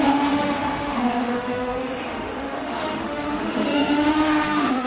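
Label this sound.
race car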